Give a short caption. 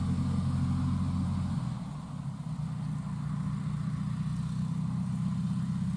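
Engine of a homemade crawler-track rotary tiller running steadily as it tills dry rice-stubble ground.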